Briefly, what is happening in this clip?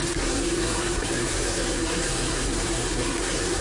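Steady electrical hum and hiss of the recording room tone.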